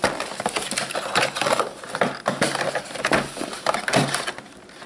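Cardboard product box being opened and handled: irregular scraping, crinkling and small knocks of the box and its flap, quieter for a moment near the end.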